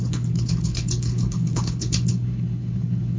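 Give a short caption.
Typing on a computer keyboard: quick runs of keystrokes broken by short pauses, over a steady low hum.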